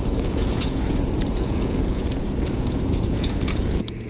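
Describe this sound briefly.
Wind buffeting the microphone as a low rumble, with small clicks and rattles as the bass is handled and the jerkbait's hooks are worked free.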